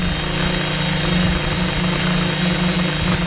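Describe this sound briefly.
Drone's electric motors and propellers droning steadily, heard close up: a constant low hum with higher tones and a thin high whine above it, over an uneven low rumble.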